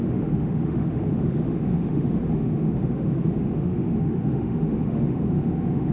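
Steady low rumble of an airliner cabin in cruise flight, the constant drone of engines and airflow with no changes.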